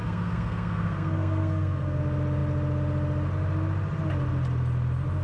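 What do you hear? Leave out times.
Dynahoe 160 backhoe's engine running steadily as the boom is worked.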